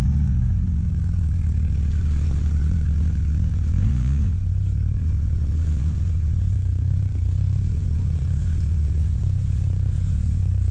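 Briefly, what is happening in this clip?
Off-road 4x4's engine pulling under load up a steep muddy climb, the revs swelling and dropping back several times.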